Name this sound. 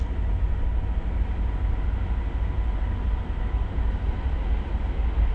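diesel locomotive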